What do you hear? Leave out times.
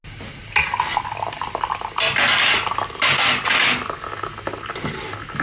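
Plates, tea glasses and cutlery clinking and clattering on a table, in a few short bursts of sharp clicks with quieter stretches between.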